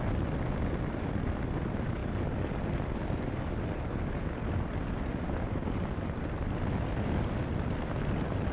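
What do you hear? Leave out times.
Honda Biz 105 step-through motorcycle cruising on asphalt: steady engine, tyre and wind rush on the handlebar-mounted camera.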